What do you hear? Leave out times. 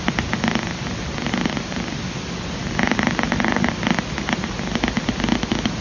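Domestic cat purring softly while dozing.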